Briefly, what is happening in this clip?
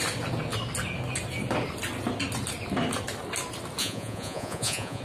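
Chewing and wet mouth smacks of people eating curry and rice by hand, with soft squelches of fingers mixing rice on plates: many irregular short clicks.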